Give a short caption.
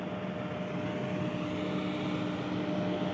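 GE GEU40 diesel-electric locomotive idling at a standstill: a steady engine drone with constant humming tones.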